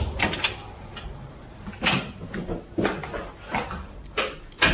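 Scattered clicks and knocks, about eight in all, of a sliding screen door and of things being handled in a small room, with the sharpest knocks a little over one and a half seconds in and near the end.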